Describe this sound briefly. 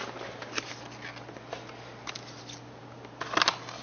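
Plastic CD jewel cases and papers handled and shuffled through by hand: scattered light clicks and rustling.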